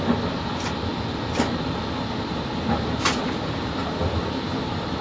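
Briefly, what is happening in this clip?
Cab noise of a VL80 electric locomotive running with a freight train.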